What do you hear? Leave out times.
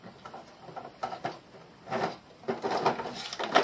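3D-printed plastic dump bucket being set onto an RC tracked chassis and clipped in place.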